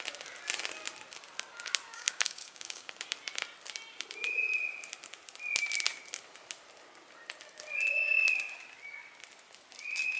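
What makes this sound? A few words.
leaves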